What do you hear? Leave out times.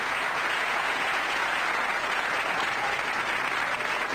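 Live theatre audience applauding, a long, steady round of clapping.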